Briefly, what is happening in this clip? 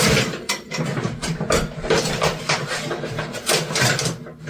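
Shower curtain rustling and crinkling as its top edge is handled, with short clicks of the curtain rings being hooked through the holes onto the rod. The rustling comes and goes.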